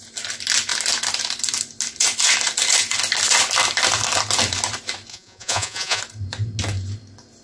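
Shiny trading-card pack wrapper being torn open and crinkled in the hands: a dense, irregular run of crackles and rustles that stops about seven seconds in.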